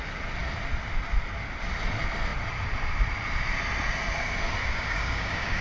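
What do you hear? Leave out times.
Wind buffeting a helmet-mounted GoPro's microphone while riding a bicycle, a gusty low rumble over a steady hiss.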